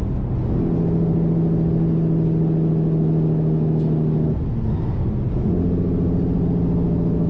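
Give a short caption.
Diesel engine of a 1984 Peterbilt 362 cabover truck running under way, with a steady droning note.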